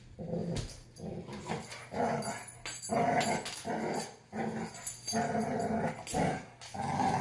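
Puppies play-fighting, with a run of short, repeated growls at about two a second.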